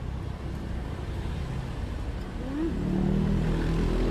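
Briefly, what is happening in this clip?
Road traffic passing close by: a steady rumble.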